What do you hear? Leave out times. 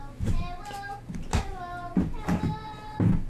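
Hands handling trading-card boxes, packs and cards: a run of small clicks and taps, with several louder bursts of crinkly rustling from the packaging.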